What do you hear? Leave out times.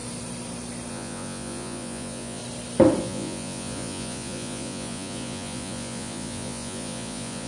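Tap water running steadily into a pot as rice is rinsed by hand.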